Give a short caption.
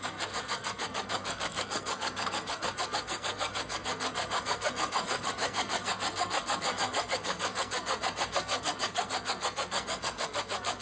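Electric chaff cutter running steadily, its flywheel blades chopping fodder stalks as they are fed in, in a fast, even chopping rhythm over the motor's hum.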